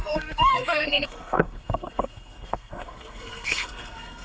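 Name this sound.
splashing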